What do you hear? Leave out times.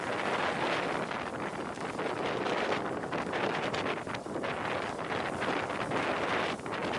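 Wind buffeting the microphone over the continuous hiss and scrape of a sledge sliding down a packed-snow run.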